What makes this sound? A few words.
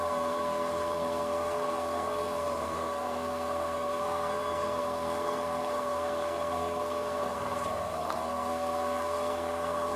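outboard motor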